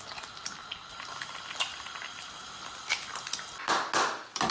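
Eggs frying in a pan on a gas hob, a faint sizzle with small ticks and drips. About four seconds in, a few short scuffing noises stand out.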